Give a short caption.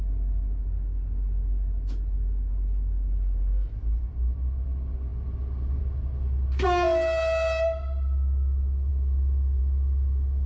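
Steady low rumble of an SNCF AGC (B82500-series) railcar running slowly through a tunnel, heard from inside the driver's cab.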